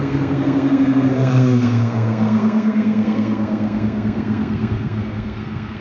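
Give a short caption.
Piper PA-34 Seneca II's twin turbocharged Continental six-cylinder engines at takeoff power as it lifts off and climbs past. The sound grows louder.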